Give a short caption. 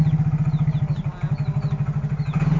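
Small motor scooter engine running just after being started, at low speed. Its pitch rises and falls repeatedly with small throttle changes as the scooter is moved off.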